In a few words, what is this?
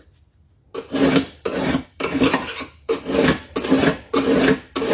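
metal file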